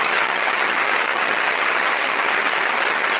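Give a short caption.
Large audience applauding.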